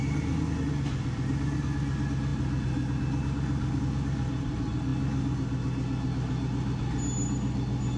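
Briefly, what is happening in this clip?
Turbocharged LS V8 in an S10 drag truck starting up.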